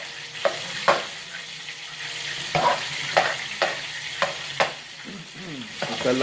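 Fried rice sizzling in a pan while a metal spoon stirs it, with about seven sharp scrapes and knocks of the spoon against the pan.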